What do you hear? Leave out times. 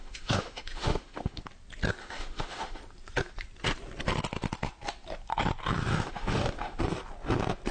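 Close-miked crunching and chewing of matcha-topped shaved ice: a dense, continuous run of crisp crackles as the ice is bitten and broken between the teeth.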